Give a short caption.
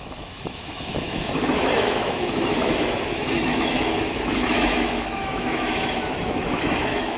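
Renfe class 449 Media Distancia electric train passing close at speed.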